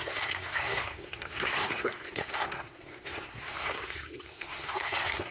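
Shallow creek water splashing and sloshing in small irregular bursts, with plants rustling, as someone wades among the streamside vegetation.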